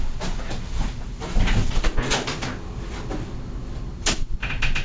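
Knocking, thudding and rustling clatter of objects being handled and moved about, with loud bursts about two seconds in and again a little after four seconds.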